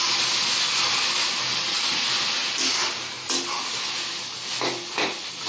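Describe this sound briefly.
Drumstick leaves with moong dal and coconut stir-frying in a steel kadai.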